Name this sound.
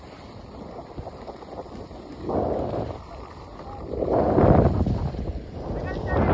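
skis on snow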